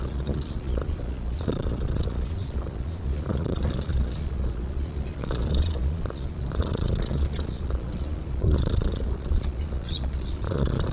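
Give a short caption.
Domestic cat purring steadily while its chin is scratched, the purr swelling and fading with each breath.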